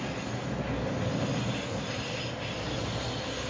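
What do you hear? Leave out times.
JR Freight EF210 electric locomotive running light and passing close by, its wheels squealing on the curved track.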